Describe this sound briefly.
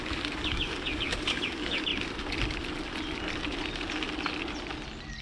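Wind and tyre noise from riding a bicycle along a path.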